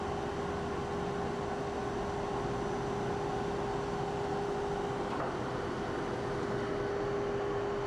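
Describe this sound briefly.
SMTW H163 plain cylindrical grinder running smoothly: a steady whirring hum with one steady tone throughout.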